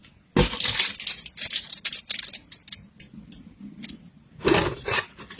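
Plastic packaging being crinkled and torn open by hand: a dense burst of rustling and tearing about half a second in, scattered crackles after it, and another burst near the end.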